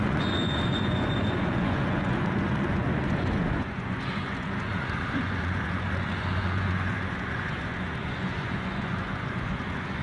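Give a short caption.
Road and engine noise inside a moving car's cabin.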